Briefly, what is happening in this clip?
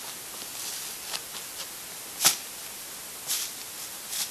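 Hardened, air-dried crust of glue-and-shaving-foam iceberg slime crackling as fingertips press into it and break it.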